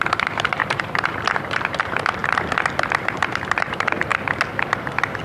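A small group applauding, separate hand claps that die away about five seconds in.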